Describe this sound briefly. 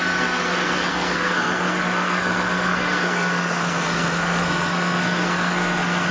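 Wood-Mizer LT35 portable bandsaw mill running steadily as its band blade saws through a hemlock log: an even engine hum with a steady high whine over it.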